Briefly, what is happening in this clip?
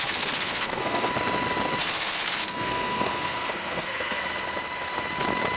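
MH-60R helicopter running with a steady high whine, heard from its open cabin door.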